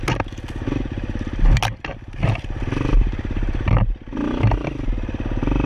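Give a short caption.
Dirt bike engine revving up and down under throttle on a rough trail, with sharp knocks and clatter from the bike over the ground and brush scraping past.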